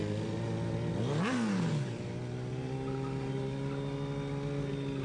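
Sport motorcycle engine revved at the drag strip start line: a quick rev up and back down, then held at a steady high rev for about three seconds.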